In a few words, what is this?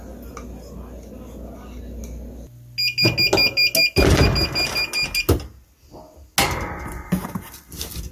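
heat press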